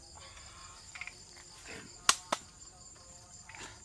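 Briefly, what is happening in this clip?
Steady chorus of night crickets, pulsing on high notes.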